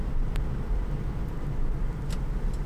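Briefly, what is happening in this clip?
Road and tyre noise inside the cabin of an electric-converted Toyota Tercel on the move, a steady low rumble with scattered light clicks and rattles.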